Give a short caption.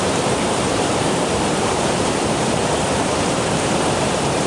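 Rushing water of a flowing stream: a loud, steady, unbroken wash of sound.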